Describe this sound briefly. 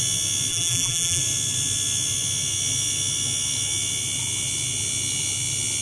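Ultrasonic water-tank rig with a small liquid-circulation pump running: a steady high-pitched whine of several tones over a low, even hum.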